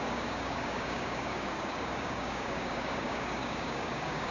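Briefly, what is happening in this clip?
Steady, even city traffic noise, with no separate events standing out.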